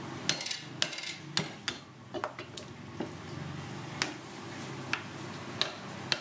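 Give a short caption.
Cleaver striking mud crab claws on a wooden chopping block to crack the shell.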